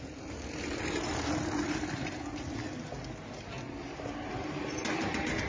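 A moped's small engine running close by, with a cluster of sharp clicks about five seconds in.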